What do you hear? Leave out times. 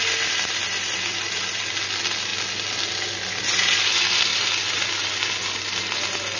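Green leaf-paste fritters (gandhal pata bora) sizzling in hot oil in an aluminium kadai.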